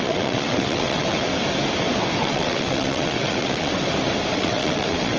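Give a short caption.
Steady rushing of white water where a small waterfall pours into a river pool.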